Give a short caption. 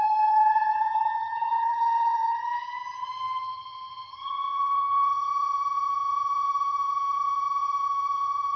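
Test tone from a loudspeaker driven by a function generator, sweeping smoothly up in pitch as the frequency knob is turned.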